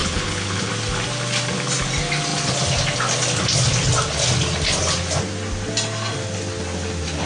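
Batter-coated bread pakoras deep-frying in hot oil in a steel kadhai: a steady sizzle with crackling pops, busiest in the middle.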